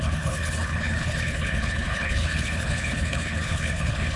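Boat engine running steadily while the boat sits over the fishing spot. It is a constant low drone with a faint steady whine above it.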